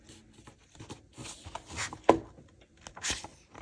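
Paper rustling and small clicks as a book's pages are handled, with one sharper click about two seconds in.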